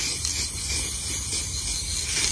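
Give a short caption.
Aerosol spray-paint can hissing as metallic silver paint is sprayed onto a wall.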